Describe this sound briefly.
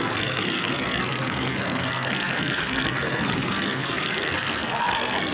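Helicopter running, a loud steady noise with faint voices beneath it.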